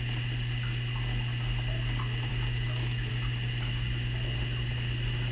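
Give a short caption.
Reef aquarium circulation pumps and powerhead running: a steady low hum and a high whine over the sound of moving water.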